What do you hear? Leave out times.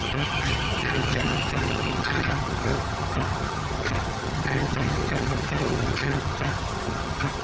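A sparrow pecking at the window glass.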